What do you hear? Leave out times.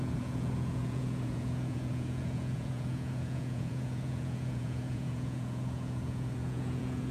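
Pitts aerobatic biplane's engine and propeller heard from inside the cockpit in flight: a loud, steady drone with a rush of air over it.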